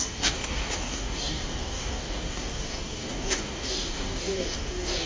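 Garden ambience: a few short bird chirps over a steady outdoor background with a faint high insect drone, and several light clicks.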